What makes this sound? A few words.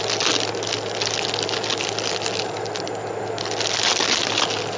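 plastic packaging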